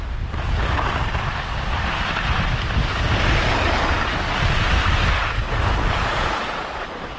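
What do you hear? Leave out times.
Wind rushing over an action camera's microphone while skiing downhill, with the skis hissing and scraping over packed snow.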